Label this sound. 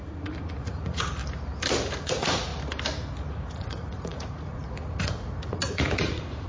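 clicks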